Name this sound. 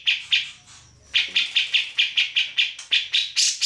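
bulbul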